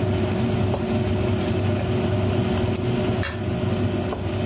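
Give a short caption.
Bok choy sizzling as it is stir-fried in a wok, a wooden spatula scraping through it and now and then knocking the pan. Under it runs a loud, steady hum with one constant tone.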